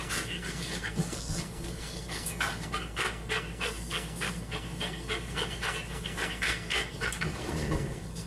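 Dog panting fast, about three breaths a second, until it settles about seven seconds in.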